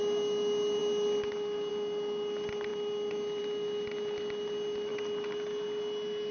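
Milwaukee M18 cordless toolbox vacuum running with a loud, steady whine as its hose sucks up 5/16 pan head bolts, which clatter sharply up the hose a few times from about one and a half seconds in.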